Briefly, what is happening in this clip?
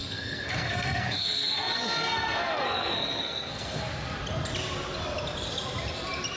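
Basketball game in a gym: the ball bouncing on the hardwood court amid shouting and chatter from players and onlookers, with sharp short knocks and brief high squeaks.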